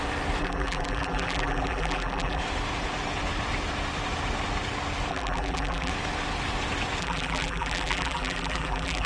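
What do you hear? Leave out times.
Centrifugal water pump running with a steady hum.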